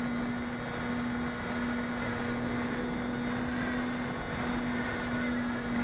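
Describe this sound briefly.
Twin electric motors and propellers of a Multiplex EasyStar RC plane whining steadily in flight, picked up by the onboard keychain camera with wind rush.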